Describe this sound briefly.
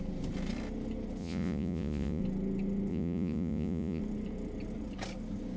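Car driving slowly through city streets, heard from inside the cabin.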